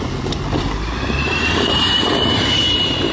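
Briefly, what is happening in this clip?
Tata Safari 4x4 diesel SUV running under load as its snow-chained tyres spin in mud and slush, spraying it behind.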